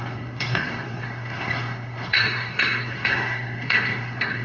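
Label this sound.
weight stack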